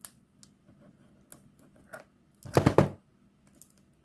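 Scissors snipping at the edge of a cardboard box: faint scattered clicks, then a louder quick run of several snips about three seconds in.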